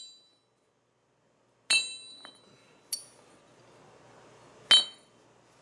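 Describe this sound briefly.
Forged steel chain hooks and clevises clinking as they are handled and set down on a concrete floor: three sharp metallic clinks with a short ring and one lighter one.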